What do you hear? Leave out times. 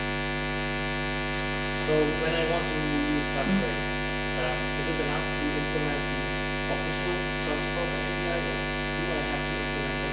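Steady electrical mains hum in the sound system.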